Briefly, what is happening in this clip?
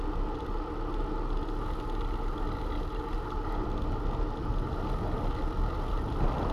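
Steady wind and road noise on a bicycle-mounted camera's microphone while riding, strongest in the low end and unbroken throughout.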